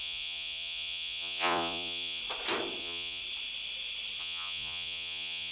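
Cicadas buzzing in a steady, high-pitched drone, with two sharp knocks about a second apart near the two-second mark.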